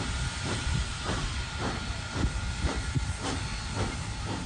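Clover Valley Lumber Co. No. 4 steam locomotive working under load, its exhaust chuffing in an even beat of about three a second, over a steady hiss of steam and the rumble of the train.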